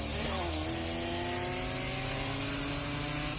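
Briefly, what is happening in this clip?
Skid car's engine revving hard, heard from inside the cabin.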